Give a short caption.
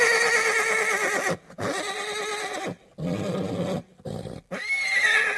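Horse whinnying: a long wavering whinny, a few shorter calls.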